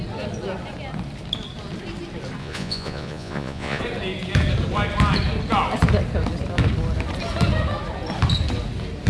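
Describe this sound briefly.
A basketball being dribbled and bouncing on a hardwood gym floor, with repeated short thuds, over a steady background of spectators' voices.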